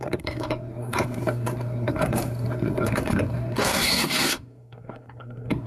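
Ratchet running off the 14 mm nuts on a front strut's top bearing mount: a rapid run of small mechanical clicks for about four seconds, a louder burst about four seconds in, then a short pause and evenly spaced clicks starting near the end.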